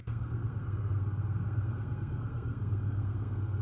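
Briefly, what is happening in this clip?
Diesel-electric locomotives of a loaded iron-ore train, a pair of GE AC44i units leading, approaching with a steady low engine drone that grows gradually louder as they near.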